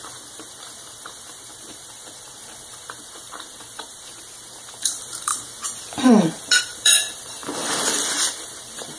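Fork and knife clinking and scraping against a ceramic plate as the plate is handled, in a cluster of sharp clicks from about five seconds in. The loudest moment is a brief falling squeak about six seconds in.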